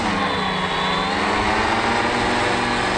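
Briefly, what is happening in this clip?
DJI Phantom 2 quadcopter's motors and 9-inch carbon-fibre propellers buzzing in flight, heard close from the onboard camera.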